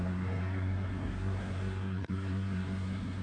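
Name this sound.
vehicle engine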